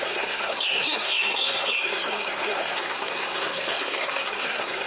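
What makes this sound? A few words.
stream and birds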